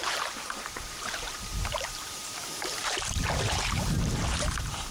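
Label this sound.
water splashing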